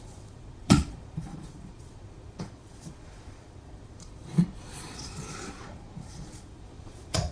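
Sparse small clicks and knocks from tools working on a striped beakfish fillet as the pin bones are taken out, the loudest about half a second in, with a short scrape about five seconds in.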